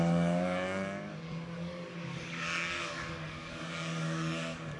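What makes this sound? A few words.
rally car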